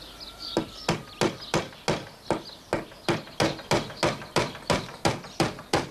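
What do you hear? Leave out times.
Claw hammer nailing old wooden boards together.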